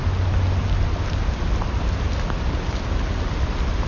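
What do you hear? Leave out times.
Swollen, fast-flowing river rushing steadily through rapids: a constant, even wash of water noise with a low rumble underneath.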